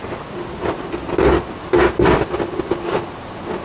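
Fabric and thread being handled during hand-sewing. There are a few short rustles and scrapes of cloth, about a second and a half and two seconds in, over a quiet room background.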